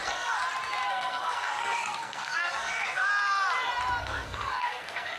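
Several people calling and shouting over one another, with one louder shout about three seconds in and scattered sharp knocks.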